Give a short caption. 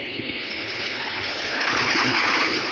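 A truck passing close by on the road.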